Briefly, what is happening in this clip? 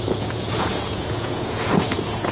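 Scuffling on leaf litter: footsteps and rustling.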